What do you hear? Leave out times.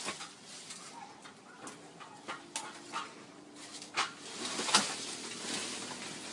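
Leaves and vines rustling as they are pulled away from a tree trunk by hand.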